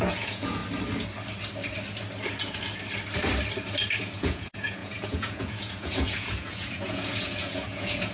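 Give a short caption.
Water running from a kitchen tap into a sink, splashing unevenly, with occasional sharp knocks and a steady low hum underneath.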